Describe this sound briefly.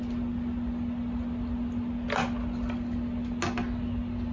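CRC aerosol contact cleaner sprayed into a guitar's volume and tone pots.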